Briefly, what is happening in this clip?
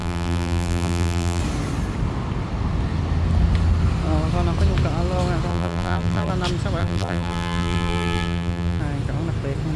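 Steady low rumble of vehicle traffic.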